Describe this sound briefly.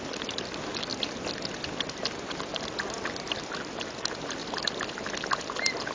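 Water trickling from an outdoor tap and splashing onto the ground, a steady run with many small drips and splashes.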